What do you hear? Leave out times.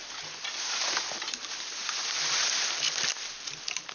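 Hand saw cutting through a small tree at its base with fast, even back-and-forth strokes, pausing briefly and starting again.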